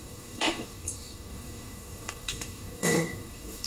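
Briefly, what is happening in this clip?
Stainless-steel kitchenware clinking and knocking on a stove top as a steel plate and cup are handled.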